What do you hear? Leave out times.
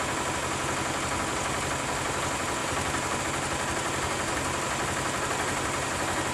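Diesel bus engine idling steadily, with an even low, pulsing run that does not change.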